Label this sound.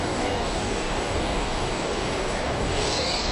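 ambient noise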